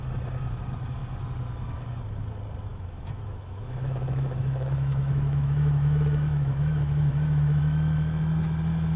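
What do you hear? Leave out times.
Hero Xpulse 200 Rally's single-cylinder four-stroke engine running under load on a rocky climb.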